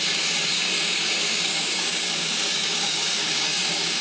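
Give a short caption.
Electric food processor motor running steadily, its blade grinding sunflower seeds and garlic with ground hard cheese into a medium-coarse meal.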